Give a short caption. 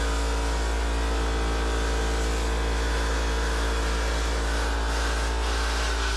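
Air compressor running steadily, a constant motor hum with a hiss of compressed air above it, feeding air into gum rubber to expand it onto a bowling ball lift rod.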